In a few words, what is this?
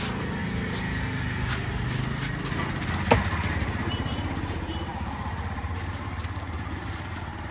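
vehicle engine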